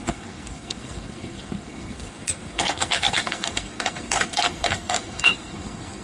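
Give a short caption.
Sharp clicks and taps of hard objects, with a slight ring.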